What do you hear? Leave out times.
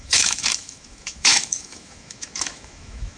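Dry branches being chopped and broken with a long-handled hand tool.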